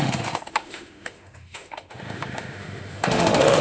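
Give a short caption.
Husqvarna 353 two-stroke chainsaw being started.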